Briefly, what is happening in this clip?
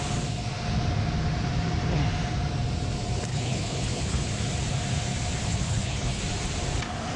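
Fast-flowing river water rushing below a dam, with wind buffeting the microphone.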